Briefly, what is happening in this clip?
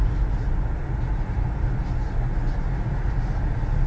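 Inside a moving car.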